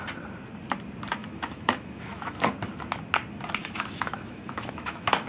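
Clear plastic blister packaging being handled and opened, crinkling with a run of irregular sharp crackles and clicks.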